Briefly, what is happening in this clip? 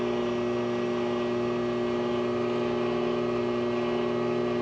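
Steady electric hum from the motors of antique rotating mannequin display pedestals as they turn: an even, low drone that does not change.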